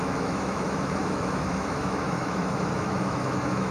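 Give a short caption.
Gulab jamun dumplings deep-frying in oil in a kadai, a steady gentle sizzle with a faint low hum underneath.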